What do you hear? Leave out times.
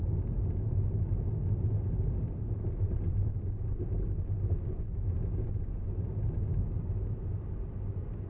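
A car driving along the road: a steady low rumble of tyres and engine, swelling slightly at times.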